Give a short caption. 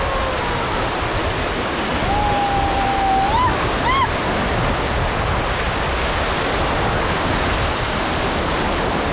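River rapids rushing around an inflatable raft, with wind buffeting the microphone.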